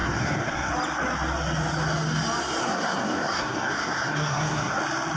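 Hitachi EX100 crawler excavator's diesel engine running with its hydraulics working as it tips a bucket of soil and swings its arm back down. A low hum under the engine eases about two seconds in.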